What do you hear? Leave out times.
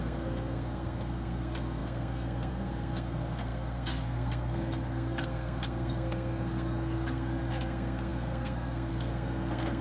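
Excavator's diesel engine running steadily under load while it digs, with scattered short knocks and clicks throughout.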